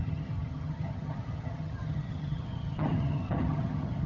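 Two sharp firework bangs about half a second apart, about three seconds in, the second one louder.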